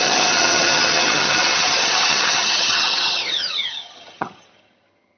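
Power miter saw starting up and cutting through a premium pine board, then the blade spinning down with a falling whine. A single sharp knock comes about four seconds in.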